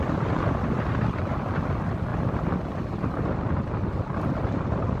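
Storm wind blowing across the microphone: a steady rush of noise.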